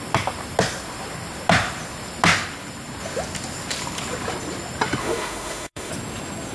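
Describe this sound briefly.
Machete chopping: a few separate sharp strikes.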